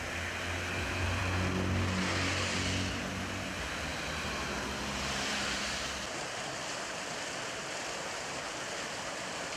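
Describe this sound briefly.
Steady splashing of small fountain jets.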